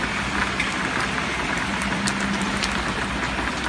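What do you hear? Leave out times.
Hard rain falling steadily, a dense even patter and splash.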